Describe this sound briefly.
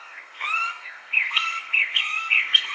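Birds chirping and singing, many calls overlapping.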